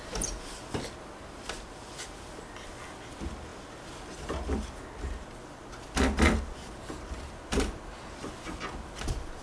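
Scattered soft knocks, bumps and rustles from a baby kicking and flailing in a crib, his feet and hands bumping the crib and the bedding, with louder knocks about six and seven seconds in.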